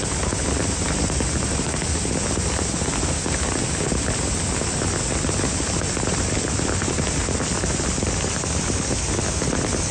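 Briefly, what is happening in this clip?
Steady rain falling, a dense patter of many small drop hits.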